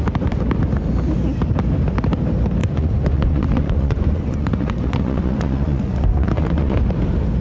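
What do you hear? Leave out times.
Aerial firework shells bursting in quick succession: many sharp cracks and crackles over a continuous deep rumble of explosions.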